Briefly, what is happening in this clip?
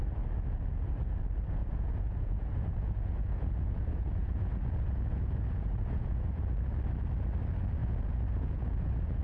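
Steady low rumble of wind and road noise from an Audi TT-S cruising at motorway speed, heard from a camera mounted on the outside of the car behind a foam wind cover. It holds even throughout, with no revving or gear changes.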